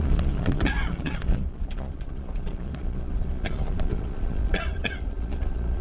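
Lotus Elise driving along, its engine and road noise heard from inside the cabin as a steady low rumble that eases a little about one and a half seconds in. A few short sharp clicks or knocks cut through it.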